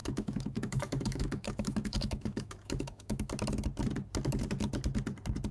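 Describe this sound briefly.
Typing on a computer keyboard.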